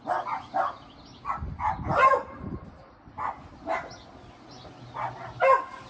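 A dog barking repeatedly, short sharp barks at irregular intervals with brief pauses between them.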